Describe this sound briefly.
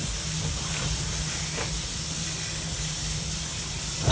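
Steam hissing steadily from a 1912 Baldwin steam locomotive, with a few sharp knocks.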